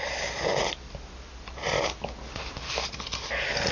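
A person slurping very hot, chili-oil broth straight from a paper cup-noodle bowl, in about three noisy slurps.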